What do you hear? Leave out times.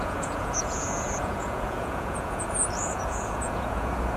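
Small birds chirping and whistling in short, high notes over a faint, steady outdoor hiss.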